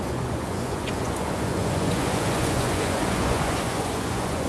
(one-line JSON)
{"title": "Binckhorst, L' Aia, Paesi Bassi - Wind in the conifers", "date": "2013-03-25 13:45:00", "description": "Wind in the conifer needles and some traffic in the background. Recorded with Zoom H2n in mid/side mode.", "latitude": "52.07", "longitude": "4.34", "altitude": "2", "timezone": "Europe/Amsterdam"}